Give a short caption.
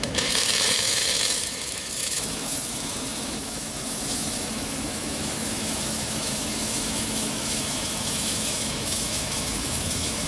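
MIG welding arc with metal-cored wire, crackling and hissing steadily as the weld is laid.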